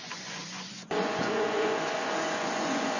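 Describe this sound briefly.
Gravity-feed compressed-air paint spray gun hissing steadily as paint is sprayed, in several stretches broken by cuts. A steady hum with several pitches sits behind the hiss in some stretches.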